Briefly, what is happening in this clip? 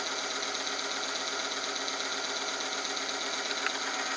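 Oil-film strength tester running under load: its electric motor hums and the spinning steel ring grinds against the test sample in an oil bath, giving a steady whine.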